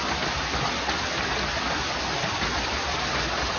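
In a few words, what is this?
rain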